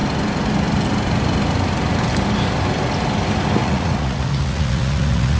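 A vehicle engine running steadily at low speed, a low hum that firms up a little near the end.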